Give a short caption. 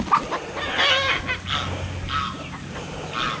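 A flock of chickens clucking and calling, many short calls overlapping.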